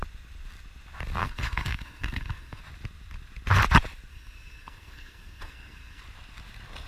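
Wind buffeting the microphone of an action camera mounted on the outside of a moving vehicle, over a low rumble of tyres on packed snow and slush. There are uneven louder rushes, the loudest about three and a half seconds in, then it settles to a steadier rumble.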